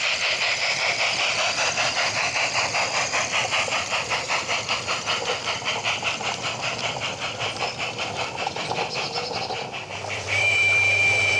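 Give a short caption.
Simulated steam-locomotive chuffing from a MyLocoSound sound card in a battery-powered, radio-controlled garden-railway saddle tank.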